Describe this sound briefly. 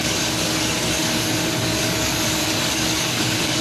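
EPE foam sheet extrusion line running: a steady machine hum and rush with a few held tones, unchanging throughout.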